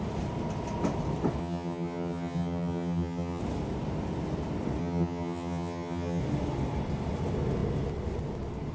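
Inside a Class 720 Aventra electric multiple unit running along the line: a steady rumble of wheels on rail and running noise, with two sharp clicks close together about a second in.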